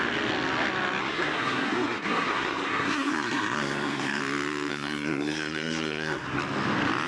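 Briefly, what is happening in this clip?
Several racing engines running hard at once, their pitch rising and falling as they rev through the gears and overlapping one another.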